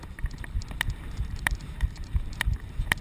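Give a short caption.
Mountain bike rolling over a rough dirt trail: a rapid, uneven run of dull low thumps as the bike and rider are jolted over bumps, with sharp clicks and rattles scattered through it. The sound is muffled, as heard by a chest-mounted action camera.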